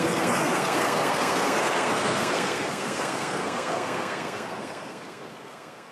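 Soft rushing ocean-surf ambience that swells once about half a second in and then fades steadily out to nothing, the wave-sound layer closing a lo-fi track after the vocals have stopped.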